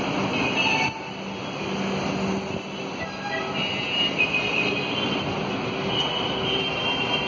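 Passenger train coaches rolling past as the train pulls out: a steady rumble of wheels on the rails with high squealing tones coming and going.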